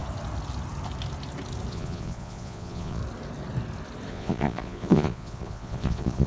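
Steady hiss of water, with a few sharp clicks and knocks about four to five seconds in as a gloved hand works the outboard's plastic engine cowling.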